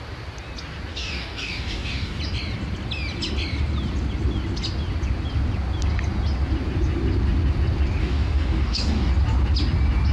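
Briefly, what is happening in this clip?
Small birds chirping and calling.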